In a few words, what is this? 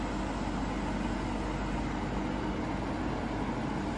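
harvester engine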